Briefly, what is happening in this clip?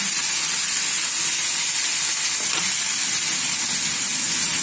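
Chicken thighs marinated in sukiyaki sauce sizzling as they fry in a hot nonstick pan. The sizzle starts suddenly as the first piece goes in and gets louder in steps as more pieces are added.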